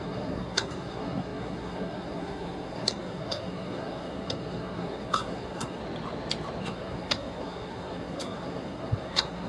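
Close-miked eating sounds: about a dozen short, sharp, irregular lip smacks and mouth clicks from chewing fried chicken and licking fingers, over a steady low hum.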